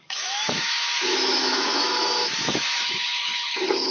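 Bosch Professional angle grinder starting up about a third of a second in with a rising whine, then running loud and steady as its thin cutting disc cuts into hardened steel from an old file.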